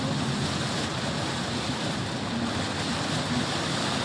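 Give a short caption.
Lorry driving at steady speed: a low engine drone under a constant rush of tyre and wind noise.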